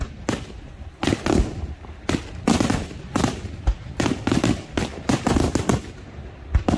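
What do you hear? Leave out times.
Daytime aerial fireworks.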